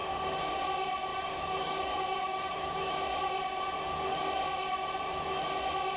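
Saxophone played in reverse: one long held note at a single steady pitch, rich in overtones, sustained evenly.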